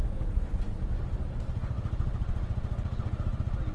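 Steady low rumble of a vehicle under way, engine and road noise heard from on board the moving vehicle.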